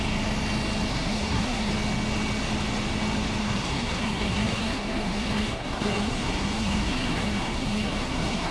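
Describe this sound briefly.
Helicopter in flight heard from inside the cabin: a steady rotor and engine drone with a constant hum.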